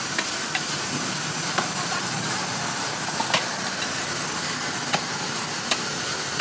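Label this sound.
pickaxe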